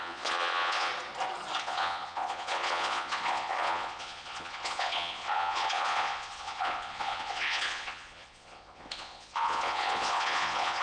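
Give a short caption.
Old wiring harness being pulled by hand off the rusty steel frame of a 1968 Datsun 520: irregular scraping and rustling as the wires drag along the frame, with metal clinks from the old retaining clips. It dies down for a moment.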